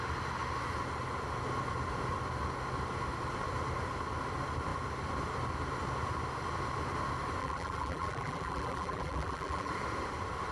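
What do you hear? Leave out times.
Steady running noise of a vehicle: an unbroken drone with a constant high tone and a low hum.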